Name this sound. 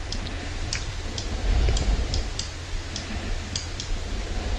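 computer mouse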